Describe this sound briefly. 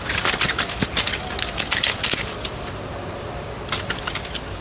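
A freshly hooked tilapia flapping on the line and being handled as it is unhooked.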